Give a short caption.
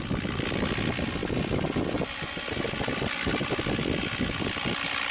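Radio-controlled model helicopter flying overhead: its rotor and motor noise, with a thin steady high whine.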